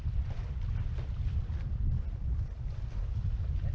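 Wind buffeting the microphone in an unsteady low rumble, over water rushing and spraying along the hulls of a sailing Viper catamaran.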